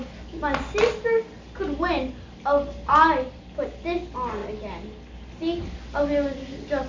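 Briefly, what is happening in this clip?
Children talking, with a few sharp clicks of plastic toy parts being handled.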